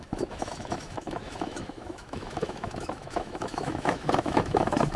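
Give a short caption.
Footsteps and a game cart loaded with decoy bags being pulled over dry, grassy ground.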